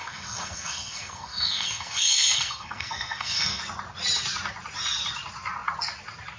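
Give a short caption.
High-pitched animal calls.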